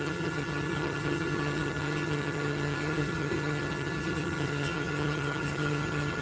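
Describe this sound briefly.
FLSUN QQ-S delta 3D printer running a print: a steady hum with a constant high whine from its motors and cooling fans.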